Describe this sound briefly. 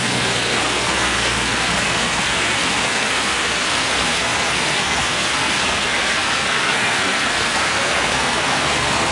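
Steady hiss of falling rain mixed with the low rumble and tyre swish of traffic on a wet road.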